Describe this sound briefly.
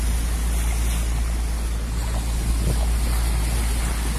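Motorboat under way: a steady rush of water past the hull and wind buffeting the microphone, over a low engine drone.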